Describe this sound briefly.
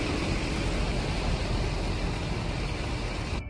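Floodwater rushing, with wind noise on the microphone: a steady, even rush.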